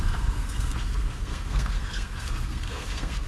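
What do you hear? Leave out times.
Vehicle driving slowly on a rough gravel dirt road, heard from inside the cab.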